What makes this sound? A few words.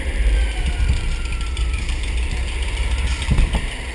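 roller coaster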